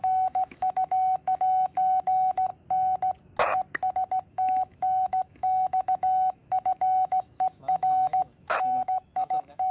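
Morse code (CW) hand-sent on a mini military-style straight key, heard as the transceiver's sidetone: a steady mid-pitched tone keyed on and off in dits and dahs, with a click at each keying edge. Two short bursts of noise break in, about three and a half seconds in and near the end.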